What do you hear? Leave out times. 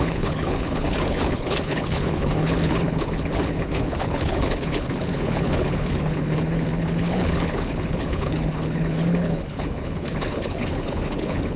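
Off-road rally vehicle's engine running hard as it drives over a rough grass track, its pitch climbing and dropping several times with the revs and gear changes, amid constant rattles and knocks from the vehicle bouncing over the bumps.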